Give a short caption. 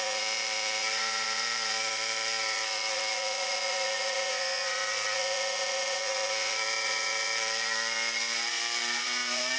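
Servo-hydraulic test machine shaking a clamped thin strip, giving a steady buzzing hum with many overtones.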